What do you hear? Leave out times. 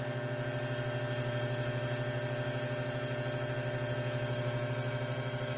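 Breville Nespresso Vertuo coffee machine running as it brews a cup of coffee, with a steady mechanical drone.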